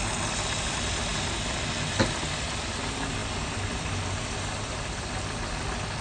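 Melted butter, sugar and creamer sizzling steadily in a hot pan as the caramel for popcorn starts to cook, with a single click about one and a half seconds in.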